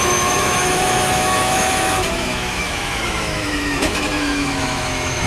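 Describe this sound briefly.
Porsche race car engine heard from inside the cockpit at racing speed.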